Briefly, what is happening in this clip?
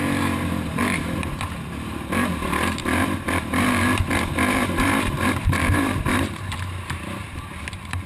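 Yamaha YFZ450R quad's single-cylinder four-stroke engine revving up and falling back again and again under hard riding, with frequent clattering knocks.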